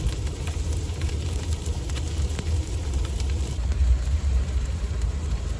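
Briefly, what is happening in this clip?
Pork neck steaks and a whole fish sizzling on foil over a charcoal fire, with scattered crackles from the burning charcoal over a steady low rumble.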